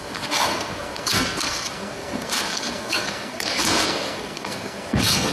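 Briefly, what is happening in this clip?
Sharp slaps and thuds from a nanquan (southern fist) routine: the competitor's hand strikes and foot stamps on the competition carpet, about a dozen at irregular intervals.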